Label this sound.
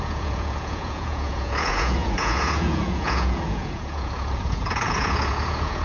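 truck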